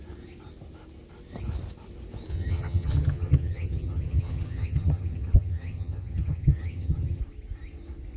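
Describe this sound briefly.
A golden retriever moving and breathing close by.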